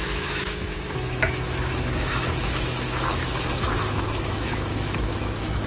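Hot meat curry sizzling and bubbling in a metal pot as a little water from a kettle hits it, then a wooden spoon stirring through the curry, knocking once against the pot about one and a half seconds in.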